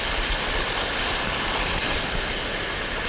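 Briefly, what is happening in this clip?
River rapids rushing and splashing around a canoe running through whitewater.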